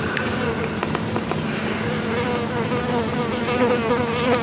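Flies buzzing in flight, a wavering drone that rises and falls and grows a little louder toward the end, over a steady high-pitched tone.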